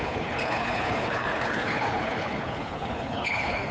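Court shoes squeaking on a badminton court mat in a large echoing hall, with a low murmur of voices. A short sharp hit comes about three and a half seconds in as play resumes.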